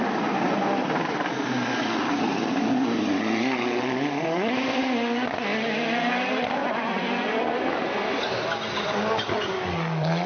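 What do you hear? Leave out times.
Race car engines revving hard on a hillclimb, their pitch repeatedly rising and falling through throttle blips and gear changes, with tires squealing at times.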